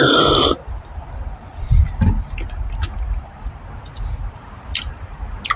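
A person taking a sip from a plastic drink bottle: a short, loud slurping gulp at the start, then quiet swallowing and mouth sounds with a few small clicks.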